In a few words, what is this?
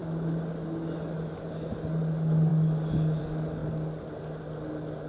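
engine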